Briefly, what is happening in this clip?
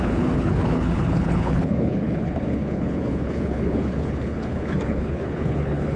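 Steady drone of running machinery with a low hum.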